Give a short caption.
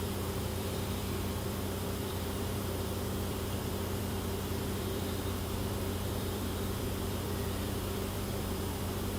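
Steady low hum with faint hiss: background room tone, with no other sound.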